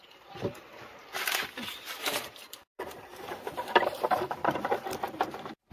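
Dry bamboo poles knocking and clattering against each other as they are picked up and carried, in two bouts of scattered light knocks.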